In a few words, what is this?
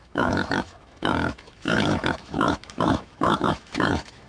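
wild boar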